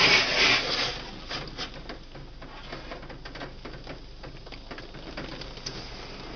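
Automatic car wash spraying water onto the car, heard from inside the cabin: a loud rush of spray for about the first second, then quieter patter and dripping on the glass over a steady low hum.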